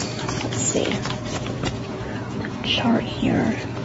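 Paper and foil blind-bag packaging being handled: short crinkles and clicks in the first second and a half, with a brief soft murmured voice about three seconds in.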